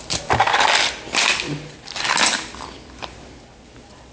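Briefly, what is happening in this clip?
Handling noise from hands fiddling with small items close to the microphone.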